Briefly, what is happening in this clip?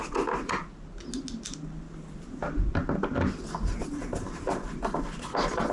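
Screws being fitted and tightened into the plastic housing of a Bissell PowerForce Helix upright vacuum: rapid small clicks and scrapes in two spells.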